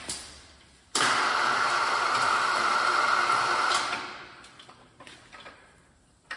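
Electric chain hoist running for about three seconds, starting abruptly about half a second in and stopping near the middle, with light metal clicks and knocks before and after.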